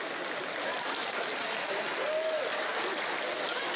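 A large audience applauding, a dense steady clapping that runs without a break.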